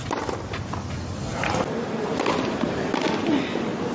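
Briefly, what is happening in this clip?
Tennis balls struck by rackets in rallies.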